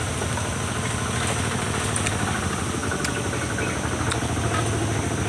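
A steady background hum, with a few short, sharp crunches from chewing raw vegetables. The loudest crunch comes a little past the middle.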